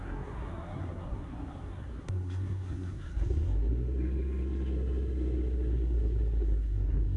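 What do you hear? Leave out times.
Mitsubishi Lancer Evolution X's turbocharged 2.0-litre four-cylinder engine cold-starting.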